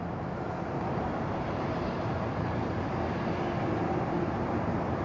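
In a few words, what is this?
wind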